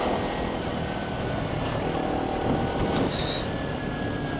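Motorcycle cruising at a steady speed, its engine running under steady wind noise on the rider-mounted microphone.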